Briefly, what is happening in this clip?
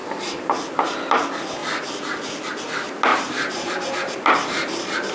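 Chalk writing on a blackboard: faint scratching strokes with a few sharp taps as the chalk strikes the board.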